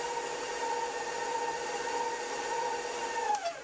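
Electric stand mixer motor running with a steady whine while creaming butter and sugar, then winding down to a stop near the end.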